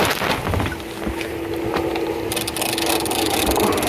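Fishing reel being wound, a rapid fine clicking, over a faint steady hum, with a brief rustle of handling at the start.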